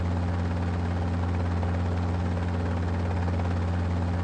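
Helicopter with a ducted tail fan hovering low overhead, a steady low drone with an even rushing hiss.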